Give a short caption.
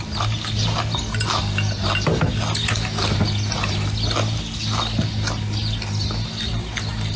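Close-miked chewing and mouth smacks with small clicks, and chopsticks tapping a ceramic bowl.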